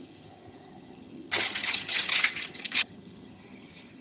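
A burst of close rustling and crinkling, about a second and a half long, starting and stopping abruptly in the middle, from a fabric headband being handled.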